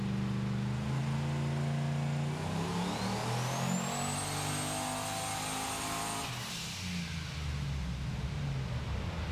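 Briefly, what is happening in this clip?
Turbocharged 6.0-litre V8 of a Trailblazer SS under full throttle on a hub dyno: the engine note climbs with the revs while the turbo's whine rises to a high, steady whistle.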